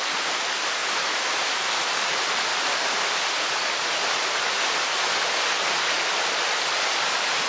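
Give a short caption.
Small woodland brook flowing: a steady, even rush of running water.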